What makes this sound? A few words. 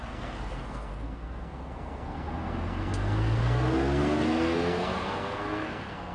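car engine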